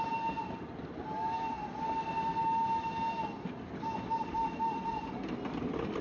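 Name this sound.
steam locomotive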